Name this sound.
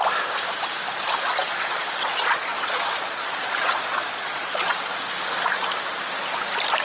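waves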